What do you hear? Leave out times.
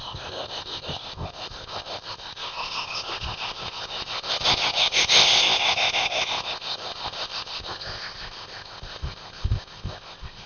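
SB11 spirit box sweeping through radio frequencies.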